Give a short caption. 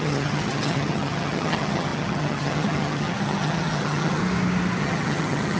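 Road traffic of small motorcycles and scooters passing close by, engines running and swelling as each one goes past.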